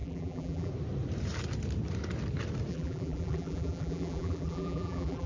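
Wind buffeting the microphone: a steady, loud, low rumble. A few short crackles sound about one and a half seconds in.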